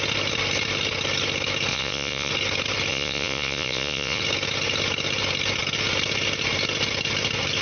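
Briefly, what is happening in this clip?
75 hp Mercury/Mariner two-stroke outboard idling steadily, run out of the water on a flushing hose.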